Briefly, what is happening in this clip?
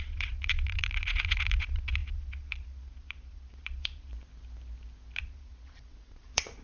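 Fast continuous typing on a QK60 mechanical keyboard with stock Emogogo Hybrid Black switches on an FR4 plate with plate foam, TX stabilizers and DMK keycaps.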